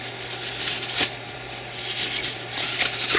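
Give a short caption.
Paper towel rubbing over the metal parts of a dual-barrel .45 ACP pistol being cleaned, in quick repeated wiping strokes.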